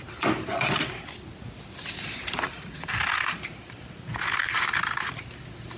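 Scissors cutting colored paper: a handful of short snips and paper rustles, faint.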